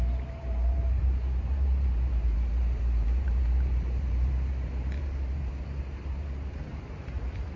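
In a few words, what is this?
traffic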